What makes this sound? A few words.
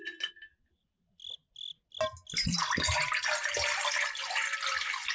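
pouring water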